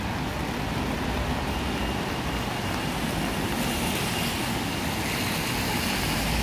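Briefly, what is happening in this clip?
Road traffic on a wet street.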